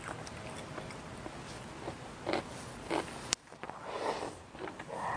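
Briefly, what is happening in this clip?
Wet chewing of a chicken nugget with small sharp clicks.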